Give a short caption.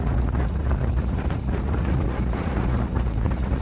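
Steady wind rushing over the microphone of a handlebar camera on a track bike riding at speed, over the rolling rumble of its tyres on the wooden velodrome boards.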